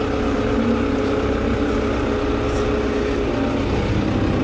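New Holland tractor's diesel engine running steadily, heard from inside the cab as the tractor is driven. A faint higher whine over the hum fades out about three and a half seconds in.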